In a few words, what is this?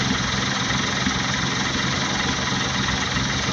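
engine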